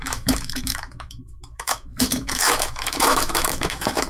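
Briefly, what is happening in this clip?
Foil trading-card booster pack being torn open and crinkled by hand.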